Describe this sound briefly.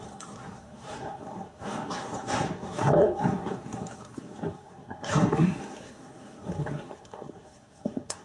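Socket ratchet clicking and knocking in irregular bursts as the transmission drain bolt is threaded back in and tightened.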